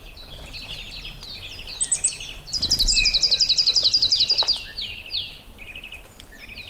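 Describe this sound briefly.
Birdsong.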